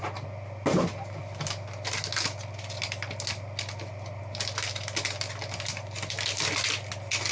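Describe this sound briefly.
Trading card packaging being handled and opened: a box lid and foil card packs torn open and crinkled, with sharp clicks and knocks from the packaging on the table, over a low steady hum.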